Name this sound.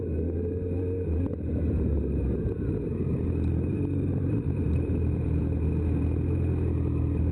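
motorcycle engine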